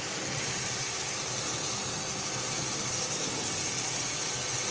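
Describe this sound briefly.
Pork pieces frying in oil in a metal pot, just coated with a fish-sauce and caramel seasoning, under a steady sizzle.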